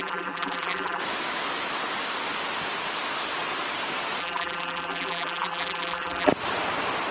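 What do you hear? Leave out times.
Heavy monsoon rain falling steadily, an even hiss with no letup.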